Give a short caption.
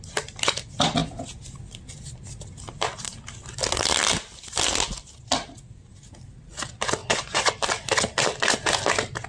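A deck of tarot cards being handled and shuffled.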